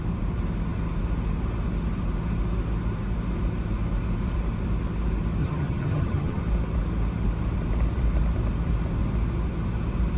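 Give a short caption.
A car driving at steady speed: continuous low engine and road rumble with a faint steady hum and a few faint clicks.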